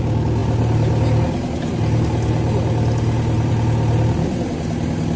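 JCB 3DX backhoe loader's diesel engine running steadily as the backhoe arm digs into loose soil. Its low hum dips briefly twice, about one and a half seconds in and again about four and a half seconds in.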